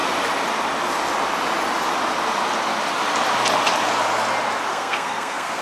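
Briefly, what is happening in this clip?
Steady road traffic noise, with the low hum of vehicle engines under an even rush of tyres and wind.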